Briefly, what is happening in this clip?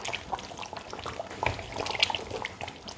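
Pot of thick Nigerian tomato stew simmering on the gas, bubbles popping in many small, irregular blips.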